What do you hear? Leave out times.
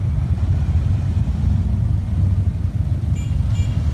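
A long column of motorcycles, mostly Harley-Davidson V-twins, riding past slowly in a parade, their engines blending into one continuous low, steady drone.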